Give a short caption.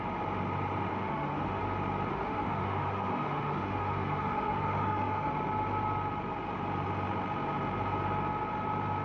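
A New Holland 480 tractor's diesel engine running steadily under load while it drives a wheat thresher through belts and pulleys.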